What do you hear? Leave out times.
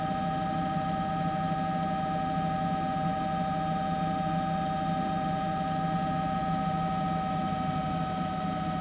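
Steady engine hum with several level whining tones and no changes, typical of a helicopter's turbine heard from on board; the excavator and falling debris are not heard.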